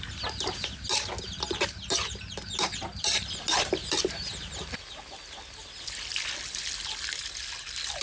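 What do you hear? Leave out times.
Metal spoon clanking and scraping against an aluminium wok in two runs of quick, sharp knocks as chicken pieces are stirred, with hens clucking in the background.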